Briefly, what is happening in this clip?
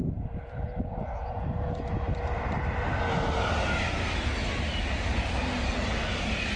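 High-speed electric train passing at speed on the line.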